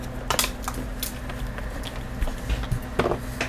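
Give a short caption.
Scattered light clicks and taps as power-supply leads are connected to a smartphone circuit board, over a steady low hum.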